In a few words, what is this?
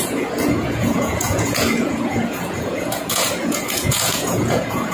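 crab shell crunching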